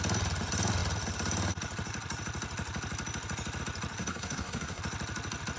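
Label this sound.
ATV engine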